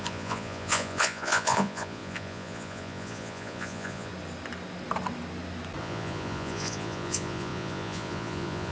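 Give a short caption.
3D-printed plastic parts of a Dragon capsule model clicking and knocking together as they are handled and fitted by hand.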